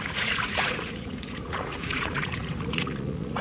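Bare feet splashing and sloshing through shallow muddy water, in a few scattered steps, over a steady low rumble.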